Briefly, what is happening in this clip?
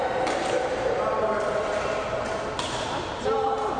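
Voices talking in an echoing gym hall, with four or so sharp clicks of badminton rackets hitting the shuttlecock.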